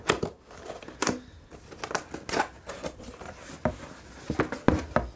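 Cardboard box being opened by hand: flaps pulled up and folded back, with scattered taps, scrapes and rustles of cardboard.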